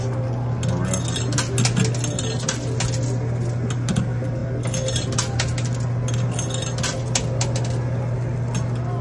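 Quarters clinking inside a coin pusher machine: coins dropping onto the playfield and knocking against each other as the pusher shelf slides, in irregular clinks throughout. A steady low hum runs underneath.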